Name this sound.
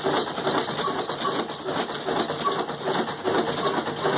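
diesel engine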